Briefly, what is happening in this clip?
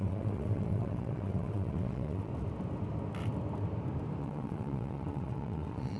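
Steady road and tyre noise with the engine's low drone inside the cabin of a 2013 Chevy Cruze cruising at about 61 mph, free of squeaks, rattles or clunks. A few faint ticks come through now and then.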